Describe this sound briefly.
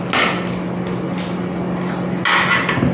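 Metal spoon knocking and scraping against a glass baking dish while spreading meat sauce.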